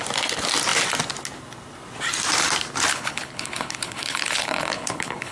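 Bubble wrap and plastic packaging crinkling and crackling as hands rummage through a shipping box and handle a bagged toy package, with a brief lull about one and a half seconds in.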